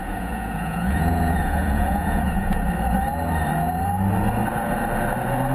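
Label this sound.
motorcycle engine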